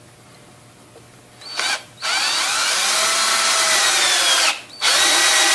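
Kimo 20V cordless drill turning a flexible shaft extension to drive a Phillips screw into the underside of a board. A short blip of the motor about one and a half seconds in, then two steady runs of a couple of seconds each with a brief pause between.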